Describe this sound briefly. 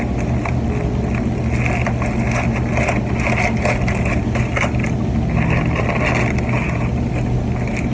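Aluminium foil crinkling and crackling irregularly as a foil wrapping is unfolded by hand, over a steady low hum.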